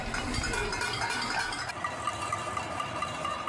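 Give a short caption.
Cacerolazo: many people banging pots, lids and pans from apartment balconies in protest, a continuous dense clatter of metal strikes with ringing tones, and voices mixed in.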